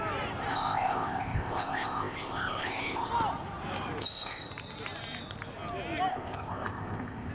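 Many voices of players and coaches talking and calling out over each other across an outdoor football field. About halfway through a short, loud, shrill whistle blast sounds, with a fainter trailing tone after it.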